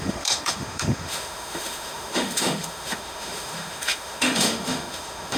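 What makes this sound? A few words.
knocks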